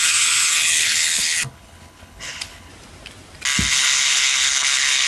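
Small electric pet trimmer running at a cat's paw with a steady buzzing whine. It stops about a third of the way in and starts again about two thirds of the way through, with a short low thump just after it restarts.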